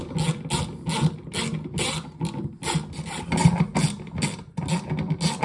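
Hand-turned T20 Torx driver backing out the screws of a microwave turntable motor from the sheet-metal cavity floor: short rasping scrapes of bit and screw against metal, about three a second, as the hand twists the driver.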